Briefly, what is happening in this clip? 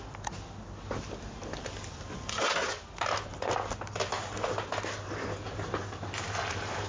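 Scattered knocks, scuffs and rustles of a person moving about and getting down on a concrete floor to look under a pickup truck.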